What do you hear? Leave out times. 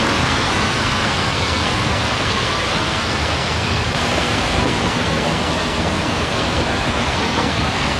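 Steady outdoor background noise, an even hiss with no clear source standing out.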